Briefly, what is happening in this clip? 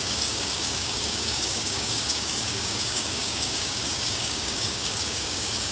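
Steady rain falling on garden foliage and flower pots: an even hiss flecked with many small drop ticks.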